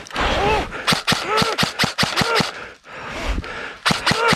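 A person breathing hard in short gasps, mixed with a quick series of sharp clicks or knocks, about four or five a second, in two runs.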